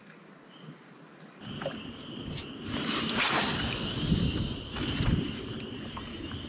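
A spinning rod being cast, a sharp swish about three seconds in, then the spinning reel being cranked on the retrieve, with a thin steady whine. Low knocks and rumble of handling in an aluminium canoe run underneath.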